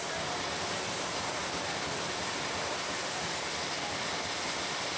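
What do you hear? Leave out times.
Steady, loud rushing noise aboard a moving tug boat: wind and water, unbroken and even throughout.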